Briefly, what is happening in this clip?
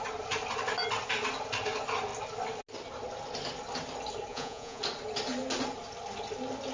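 Steady running-water noise with scattered light clinks.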